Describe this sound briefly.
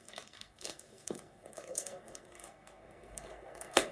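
Packaging being handled and crinkled.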